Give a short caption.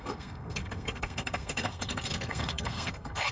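Metal clinks and rattles of a four-way cross lug wrench working the lug nuts on a minivan's steel front wheel, in many short sharp clicks spread irregularly through the stretch.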